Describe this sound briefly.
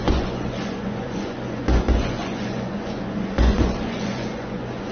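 Gloved punches landing on a heavy punching bag in about a dozen short flurries of jabs and combinations.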